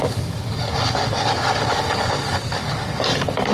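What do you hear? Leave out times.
A few faint clicks and light scraping of a screwdriver and small screws being started by hand into the plastic housing of a Stihl BR700 backpack blower.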